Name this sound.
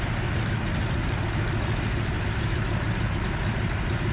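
aircraft engine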